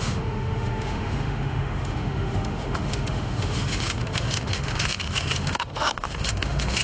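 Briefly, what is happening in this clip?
Low, steady vehicle rumble with scattered clicks and knocks of handling.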